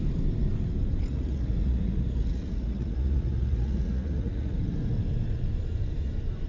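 Domestic cat purring close to the microphone: a steady low rumble that swells and eases slightly as it breathes.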